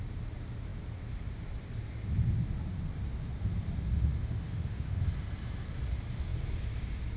This month is almost thunderstorms every afternoon, birds sound, Thunderstorms, Traffic sound